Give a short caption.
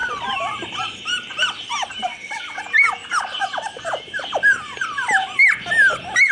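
A litter of 24-day-old chocolate Labrador puppies whimpering and squeaking, many short high cries overlapping.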